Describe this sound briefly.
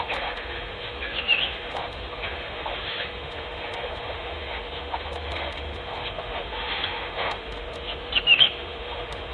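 Elephants drinking at a waterhole: irregular splashing, dripping and slurping as their trunks draw up water and squirt it into their mouths. Short high bird chirps come through a few times, over a steady faint hum.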